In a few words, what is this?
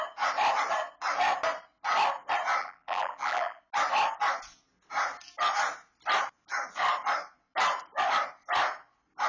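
dog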